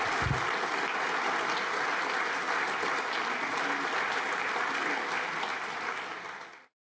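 Large seated audience applauding steadily, with a brief low thud about half a second in; the applause fades quickly and cuts off just before the end.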